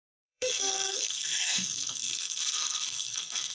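Omelette frying in a hot oiled pan, sizzling, while a metal spatula scrapes under it and turns it. The sound cuts in suddenly after a brief silence at the start.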